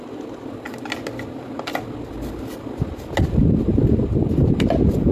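Handling noise from reassembling a Makita M8700 rotary hammer: a few light clicks as the barrel is turned in the gloved hands, then, from a little under three and a half seconds in, louder rubbing and knocking as it is fitted into the gear housing.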